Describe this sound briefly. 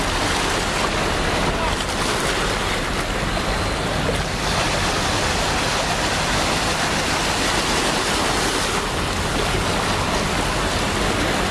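Steady rushing noise of wind and sea wash on an outdoor microphone, with a low, steady engine drone underneath.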